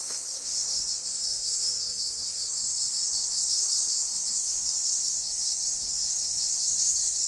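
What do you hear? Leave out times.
A loud, continuous chorus of insects chirring in a dense, rapidly pulsing high-pitched band.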